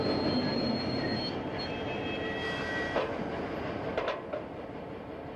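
CSX diesel helper locomotives rolling slowly past on the track, their wheel flanges squealing in several high steady tones over the rumble of the wheels, the sound fading as they move off. A few short metallic clanks come near the end as the hand-thrown switch stand is worked.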